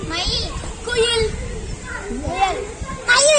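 Children's voices calling out in short high-pitched shouts and chatter during a play-yard game, about four calls, the loudest near the end.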